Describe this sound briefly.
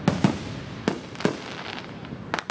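Aerial fireworks bursting: sharp bangs one after another at an uneven pace.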